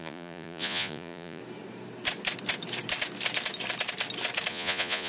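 Olympia SGE 35 heavy-duty electric typewriter typing: after one short clatter about half a second in, a rapid run of crisp, evenly paced key strikes, several a second, starts about two seconds in, over a low steady hum.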